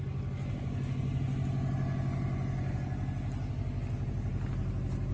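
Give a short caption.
Subaru Impreza Turbo 2000's turbocharged flat-four engine idling steadily from a cold start.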